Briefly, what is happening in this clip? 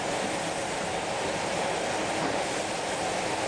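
Compressed-air spray guns and spray-booth equipment running in a spray-chrome booth: a steady rushing noise with a low hum underneath, unchanging throughout.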